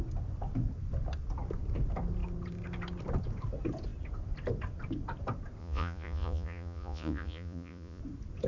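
Water splashing and sloshing, with scattered small clicks and knocks over a steady low rumble, as a hooked black bass is fought and brought to hand at the surface. A brief low hum comes in about two and a half seconds in.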